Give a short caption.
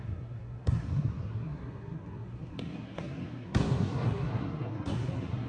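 A volleyball being struck and hitting the floor during a rally: a series of about six sharp slaps.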